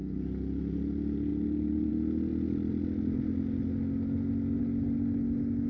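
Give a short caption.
Yamaha Ténéré 700's 689 cc parallel-twin engine under way.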